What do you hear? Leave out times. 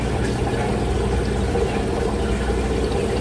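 Aquarium filter running: a steady trickle of moving water over a constant low hum from the pump.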